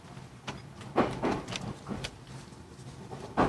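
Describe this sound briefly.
JR Central 373 series electric train rolling slowly into a station: its wheels clunk over rail joints and points, several clunks coming in pairs.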